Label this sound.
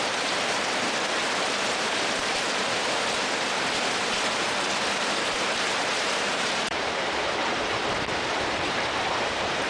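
rain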